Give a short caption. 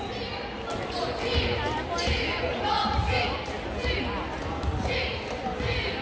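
Basketball bouncing on a hardwood gym floor, repeated dribbles under steady spectator chatter.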